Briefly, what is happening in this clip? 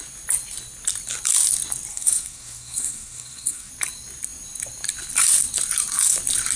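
Crisp papad being bitten and chewed.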